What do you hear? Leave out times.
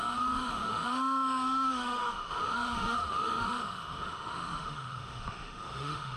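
Arctic Cat M8000 snowmobile's two-stroke twin engine revving hard and dropping back over and over.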